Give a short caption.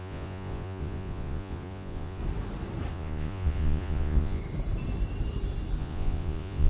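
City street traffic.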